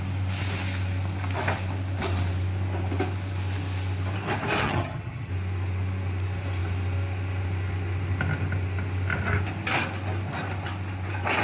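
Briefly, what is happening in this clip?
Komatsu PC210LC hydraulic excavator's diesel engine running steadily at working revs, with a low hum, as the machine swings and digs. Scattered knocks and clanks from the bucket working soil and rock break through it.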